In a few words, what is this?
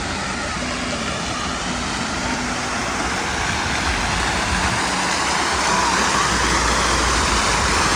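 ambient noise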